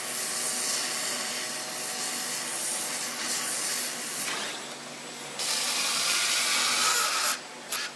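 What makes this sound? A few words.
gas torch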